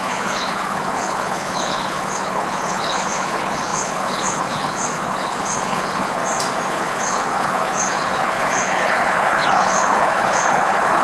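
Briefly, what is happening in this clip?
Orchard air-blast sprayer running at a distance.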